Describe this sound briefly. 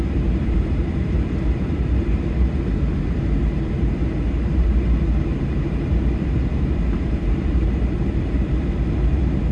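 Boeing 737-800's CFM56-7B turbofan engines running at taxi power as the airliner rolls along the taxiway, heard inside the cabin from a window seat by the wing: a steady low rumble with a faint, thin, steady whine above it.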